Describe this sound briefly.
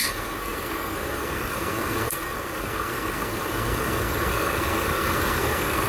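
A tobacco pipe being lit with a lighter: a few sharp lighter clicks.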